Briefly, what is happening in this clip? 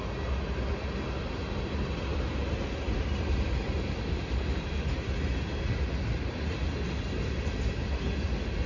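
Freight train of tank cars rolling by: a steady low rumble of steel wheels on the rails.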